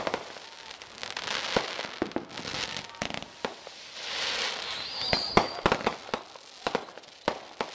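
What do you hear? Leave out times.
Aerial fireworks launching and bursting: a string of sharp bangs and crackling pops.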